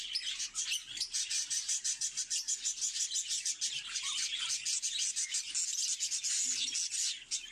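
A flock of budgerigars chattering and warbling together: a dense, unbroken stream of rapid, high-pitched chirps and clicks.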